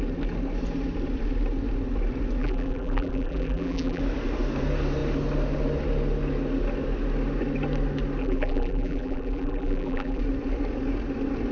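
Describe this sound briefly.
Steady wind rushing over an action camera's microphone, with a continuous low road rumble from riding. There is no let-up.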